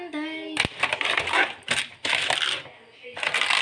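Plastic refill pouches and bottles of dishwashing liquid crinkling and knocking together as a hand rummages through them on a cabinet shelf, in three noisy bouts with sharp clicks.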